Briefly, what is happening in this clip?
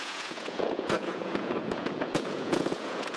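Rubro 'Grande Finale' fireworks cake firing shot after shot in rapid succession: a dense, unbroken run of launches and bursts with crackling stars.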